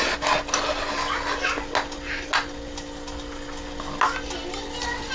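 A few scattered sharp clicks and taps from things being handled on a kitchen counter, over a steady low hum.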